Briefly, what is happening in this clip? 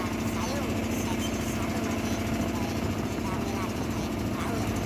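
The engine of a small wooden boat running steadily under way, loud and at an even pitch throughout.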